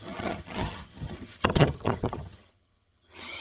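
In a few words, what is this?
leaf blower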